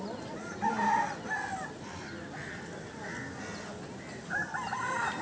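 A rooster crowing, once about half a second in and again near the end.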